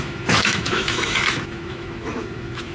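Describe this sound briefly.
Homemade angle-grinder-driven table saw.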